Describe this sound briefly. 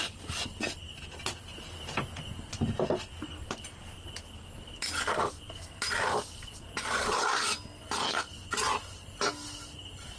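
Metal spatula scraping and stirring dry white granules around in a black iron kadai, in quick irregular strokes. A steady high-pitched whine runs underneath.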